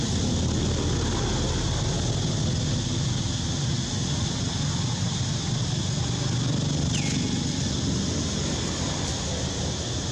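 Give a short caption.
Steady outdoor ambience: a continuous high, even insect drone over a fluctuating low rumble.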